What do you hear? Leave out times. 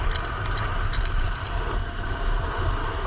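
Wind buffeting a helmet-mounted camera and downhill skateboard wheels rolling on asphalt at racing speed, a steady loud rush with deep rumble.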